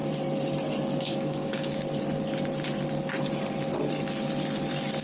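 Nigella seeds and broken dried red chillies sizzling gently in warm oil in a frying pan, with scattered small pops and crackles, over a steady faint hum.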